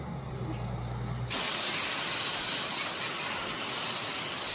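Borewell drilling rig running with a steady engine drone. About one and a half seconds in, a loud, even rush of compressed air blasting dust out of the borehole starts suddenly and takes over.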